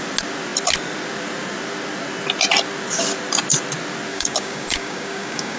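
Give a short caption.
Computer mouse and keyboard clicks: about a dozen single sharp clicks at irregular intervals, over a faint steady hum.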